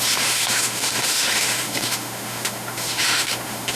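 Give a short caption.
Paper sticker sheets rustling and crinkling in irregular bursts as they are handled and leafed through.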